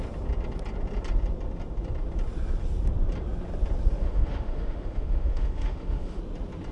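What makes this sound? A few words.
chairlift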